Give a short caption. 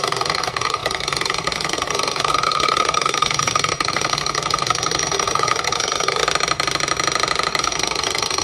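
Miniature Ringbom-type Stirling engine running, its freely floating displacer tapping rapidly in its cylinder along with the running mechanism. The tapping runs as a fast, even clatter.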